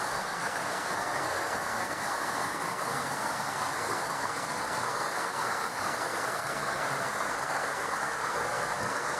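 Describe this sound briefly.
Three Lionel O-gauge model trains and a Lionel trolley running together on the layout's track, making a steady, even noise with no clear beat.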